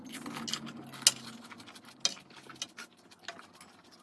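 Crisp panipuri (golgappa) shells crunching as they are bitten and chewed: a run of sharp, irregular crackles, with one louder snap a little over a second in.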